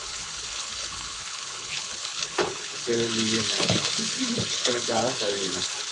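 Kaladi, the Jammu raw-milk cheese, and bread slices frying in oil on a large flat griddle, with a steady sizzling hiss as the kaladi cooks. Indistinct voices come in briefly about two and a half and four and a half seconds in.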